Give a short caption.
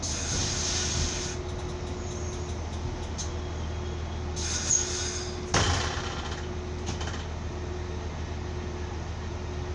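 Passenger train running on rails, heard from aboard.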